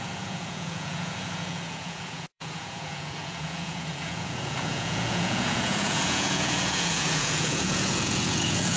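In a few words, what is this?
car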